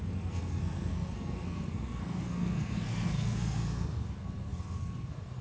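Street traffic: a motor vehicle's engine running close by, a low steady hum that grows louder a couple of seconds in and eases off toward the end.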